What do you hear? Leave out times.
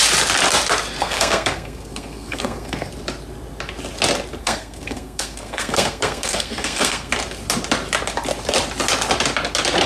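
A plastic pouch of flaxseed handled and crinkling loudly.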